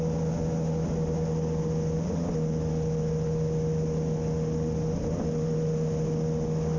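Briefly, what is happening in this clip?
KTM 890 parallel-twin engine of a racing sidecar outfit, recorded onboard, pulling hard.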